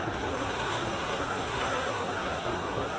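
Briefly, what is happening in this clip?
Steady rush of water from a natural fountain whose jet is driven by the river's own pressure, spraying and splashing alongside the flowing river.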